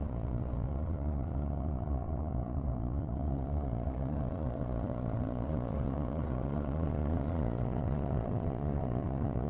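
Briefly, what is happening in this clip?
Vintage JCB 3 backhoe loader's diesel engine idling steadily.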